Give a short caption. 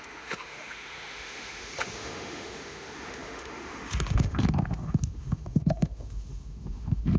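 Water heard through a phone's microphone dipped under the surface.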